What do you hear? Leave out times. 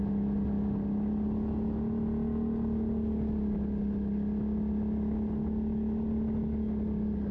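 2022 Can-Am Outlander 850 XMR's Rotax V-twin engine, with a CVTech primary clutch, pulling away and running at a steady cruise on a warm-up ride.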